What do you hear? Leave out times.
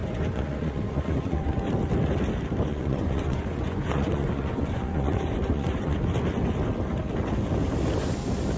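Storm wind blasting across a phone microphone on a ship's open deck: a loud, steady rushing noise with gusts.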